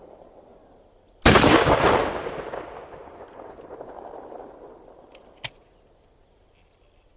Wimmera River, rifle shot, (Sean OBrien)
Quantong VIC, Australia